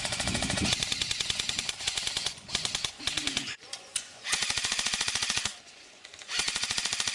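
Airsoft rifle firing on full auto in four bursts, each a rapid string of shots, the longest first.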